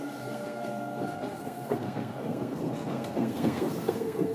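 Inside a Kintetsu Series 21 electric train on the move: wheels rolling and clicking over the rails, with the steady whine of its Mitsubishi VVVF inverter traction motors. A new steady tone joins about four seconds in.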